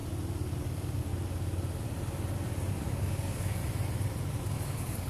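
Steady low engine rumble of a slow-moving road vehicle, with an even hiss above it.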